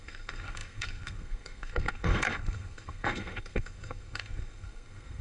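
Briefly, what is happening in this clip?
A paintball player's gear on the move: scattered clicks, rattles and scuffs from the marker and hopper.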